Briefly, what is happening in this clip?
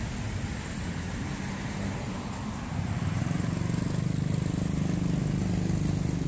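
Steady road traffic on a busy city street: car, van and motorbike engines passing.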